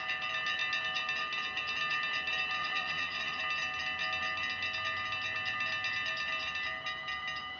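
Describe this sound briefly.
Several electric bells of a Dutch AHOB half-barrier level crossing ringing together while the barriers lower.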